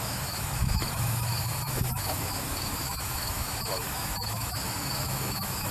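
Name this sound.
cricket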